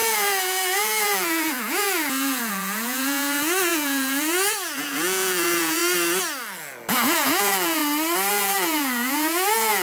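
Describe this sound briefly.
Stihl two-stroke chainsaw cutting into a tree stump.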